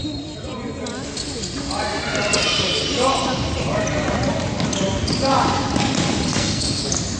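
Indoor basketball game in a gym hall: a basketball bouncing on the hardwood floor, with players' and spectators' voices echoing in the large room.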